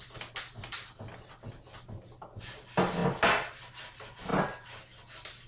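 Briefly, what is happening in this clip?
Stiff hand scrub brush rasping against a rusty cast-iron claw foot and tub, in quick, uneven back-and-forth strokes that knock off loose rust and flaking paint.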